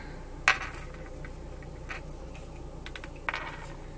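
Tarot cards being handled at a table: a sharp click about a second in, then a few fainter clicks and taps.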